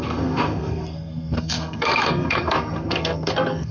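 Spanner and pliers working the front-wheel axle nut and bolt of a motorcycle as the axle is tightened: a quick run of sharp clicks and knocks of tool on metal starting about two seconds in.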